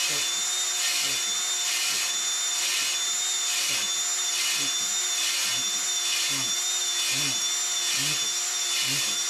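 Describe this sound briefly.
A cordless drill spins a Flex-Hone ball hone inside an oiled engine cylinder, deglazing the bore.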